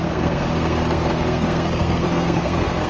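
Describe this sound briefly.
A 2015 Honda Rubicon ATV's single-cylinder engine runs steadily under load as the quad pushes a plow blade through snow.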